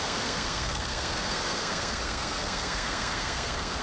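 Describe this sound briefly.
Steady rush of wind and engine noise from a turbine-powered RC jet in fast flight, heard through its onboard camera's microphone.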